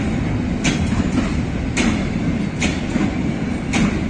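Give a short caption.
EMD GT26CW-2 diesel-electric locomotive with its 16-cylinder EMD 645E3C two-stroke engine, pulling a long freight train.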